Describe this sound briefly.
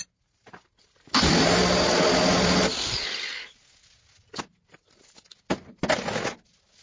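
Angle grinder spinning a large steel shrinking disc against the stretched sheet-steel fender, run in bursts.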